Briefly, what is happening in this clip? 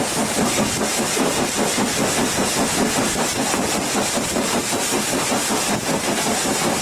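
Steam locomotive hauling a train, heard close behind the engine: a steady hiss of escaping steam over the rhythmic running noise of the wheels on the rails.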